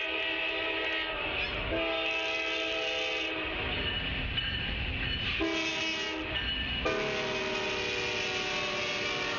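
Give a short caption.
Norfolk Southern diesel locomotive's air horn sounding the grade-crossing signal: two long blasts, a short one.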